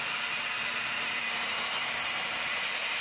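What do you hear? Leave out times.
Clicks and knocks as the lid and motor unit are fitted onto a stainless-steel bowl chopper loaded with paper scraps.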